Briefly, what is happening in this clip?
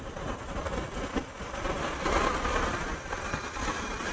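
Motorcycle riding through city traffic, heard from the rider's seat: a steady mix of engine, tyre and traffic noise with a deep rumble.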